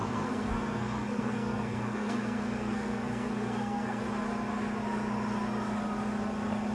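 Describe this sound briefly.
Steady low mechanical hum, unchanging throughout.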